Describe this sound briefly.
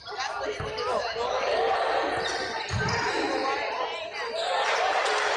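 A basketball bouncing a few separate times on a hardwood gym floor, heard as low thuds, amid indistinct voices and shouts echoing around a large gym.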